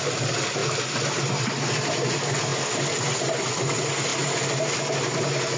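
Homemade feed chopper built into a washing machine cabinet, its washing-machine motor running steadily with a rough grinding rattle as its blades shred fruit into mash.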